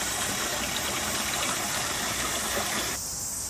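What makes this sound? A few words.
stream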